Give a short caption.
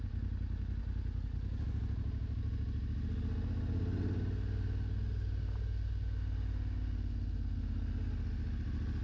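BMW F 850 GS Adventure's 853 cc parallel-twin engine running as the motorcycle is ridden.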